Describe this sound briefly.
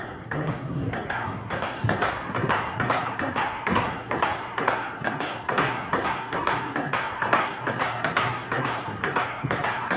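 Table tennis rally.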